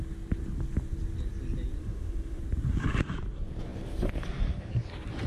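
Wind rumbling on the microphone over open water, with a steady hum that stops about halfway through. A few short knocks and rustles follow in the second half.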